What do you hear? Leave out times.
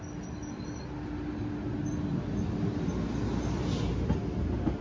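City street traffic with a bus.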